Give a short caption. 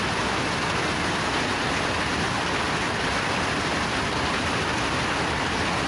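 Steady rain falling on foliage.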